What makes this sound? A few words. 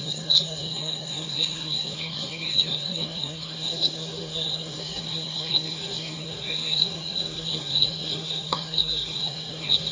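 cricket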